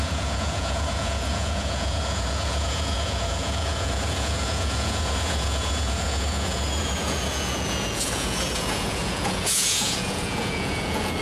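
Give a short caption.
Two Norfolk Southern six-axle diesel locomotives pulling a freight of covered hopper cars past at low speed.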